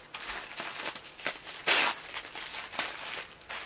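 Tissue paper and packaging wrap rustling and crinkling as hands unfold and unwrap them, in irregular bursts, with one louder rustle about one and a half seconds in.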